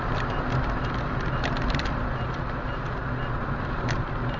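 Car driving at highway speed, heard inside the cabin: a steady drone of engine and tyres on the road, with a few light clicks.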